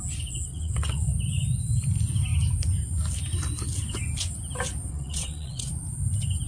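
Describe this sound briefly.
Outdoor countryside ambience: small birds chirping over and over in short rising calls, over a steady high-pitched insect drone.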